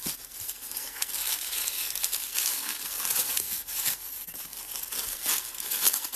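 Tissue paper crinkling and rustling as hands unfold the wrapping in a box, busier from about a second in.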